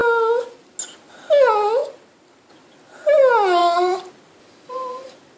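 Lhasa Apso dog whining in four drawn-out, howl-like calls. The first and third slide down in pitch, the second dips and rises again, and the last is short and quieter. It is attention-seeking whining from a dog that wants to play.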